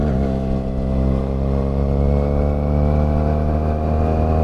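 Motorcycle engine running at a steady cruising speed, heard from on the bike. Right at the start its pitch dips briefly and then comes back up, and it holds steady after that.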